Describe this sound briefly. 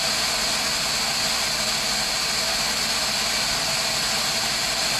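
Steady drone of a single-engine propeller airplane's piston engine in level cruise, heard from a camera mounted on the airframe, with rushing wind noise over it.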